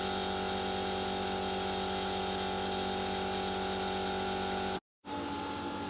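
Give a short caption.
Spray-painting in a boat's hold: a paint sprayer and ventilation fans running with a steady hum, with the hiss of spraying coming and going.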